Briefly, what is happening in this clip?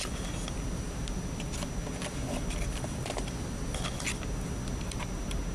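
Irregular sharp plastic clicks and light handling sounds as wires are pushed into IDC terminal blocks and the blocks are snapped closed with a small screwdriver.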